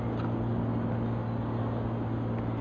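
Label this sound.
cat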